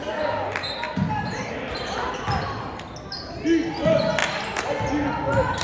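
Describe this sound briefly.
Crowd voices and shouts echoing around a gymnasium during a basketball game, with a basketball bouncing on the hardwood court in several irregular thumps.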